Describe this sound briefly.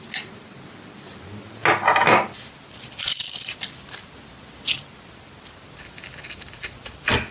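Rusty metal parts of a mechanical coin bank being handled and taken apart: quiet scraping and small metallic clicks and clinks in several short bursts.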